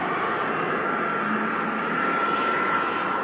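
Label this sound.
jet engine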